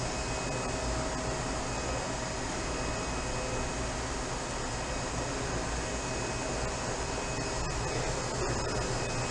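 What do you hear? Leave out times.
Steady hum and air noise of running machinery and ventilation in a filament production workshop, with a few faint steady whining tones over it.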